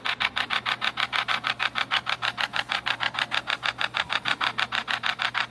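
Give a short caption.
Spirit box app on a smartphone sweeping through static, heard through the phone's speaker as hissy noise chopped into rapid, even pulses over a steady low hum.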